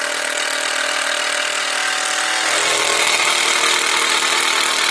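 Cordless impact driver's motor whirring steadily as it drives wood screws through plywood into timber blocks, heard faintly, with its tone filling out a little about halfway through.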